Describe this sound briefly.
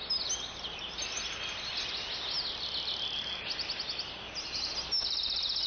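A dense chorus of birds singing, with many short, high, trilling chirps overlapping one after another over a faint background hiss, a forest soundscape.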